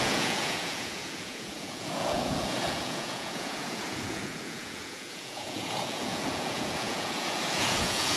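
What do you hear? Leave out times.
Ocean surf washing up the sand at the water's edge: waves breaking and foam running in and draining back, the wash swelling and fading several times.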